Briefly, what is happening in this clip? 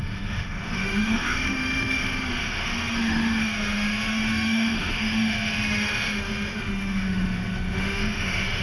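Honda EF Civic race car's four-cylinder engine running hard, heard from inside the car over a heavy low rumble. Its pitch rises and falls with the throttle several times.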